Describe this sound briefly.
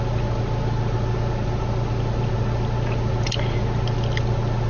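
Car engine idling, heard from inside the cabin as a steady low hum.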